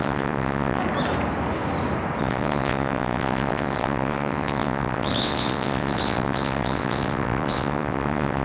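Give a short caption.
Small birds chirping.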